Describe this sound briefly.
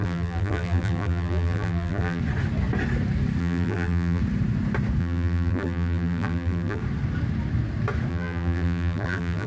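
Street-food cooking.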